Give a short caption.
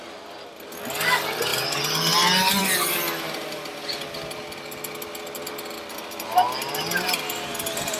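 Radio-controlled car running on an asphalt track.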